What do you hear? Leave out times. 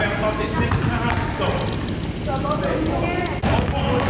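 Basketball dribbled over and over on a hardwood gym floor, with voices talking in the background.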